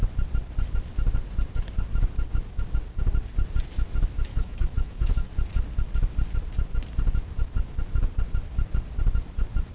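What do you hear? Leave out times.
Night insects calling: a steady, fast-pulsing high-pitched trill, over a faint low rumble.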